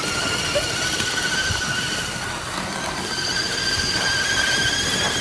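Electric motor and gear whine of radio-controlled crawler trucks towing a load over snow: one steady, slightly wavering whine whose pitch creeps slowly upward.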